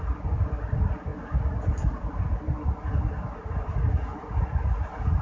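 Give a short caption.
Low, uneven background rumble with a few faint clicks, and no speech.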